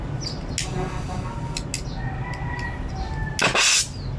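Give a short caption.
Stick welder's arc struck briefly on the compressor's pipe.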